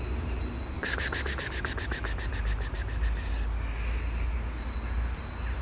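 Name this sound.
bird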